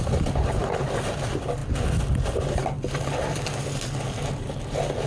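Bubble wrap and plastic packing crinkling and rustling as hands dig through items in a cardboard box, with irregular small crackles.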